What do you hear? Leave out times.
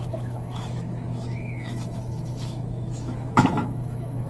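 A metal scraper scraping the soft flesh out of a young coconut shell, with faint scraping ticks over a steady low hum.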